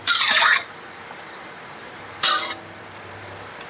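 Metal spatula clattering and scraping against a wok for about half a second, then a single sharp clank with a short metallic ring a couple of seconds later.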